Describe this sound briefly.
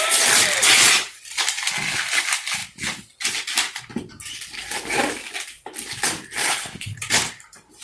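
Wrapping paper being torn and crumpled by hand as a present is unwrapped: irregular rips and paper rustles, some long, some short.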